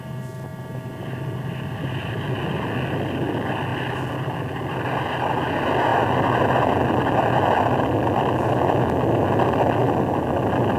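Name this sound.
jet engine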